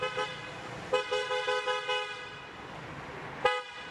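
A vehicle horn tooting in rapid runs of short beeps, about six a second, then one more short toot near the end.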